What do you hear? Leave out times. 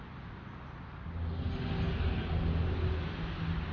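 A motor vehicle's engine running nearby.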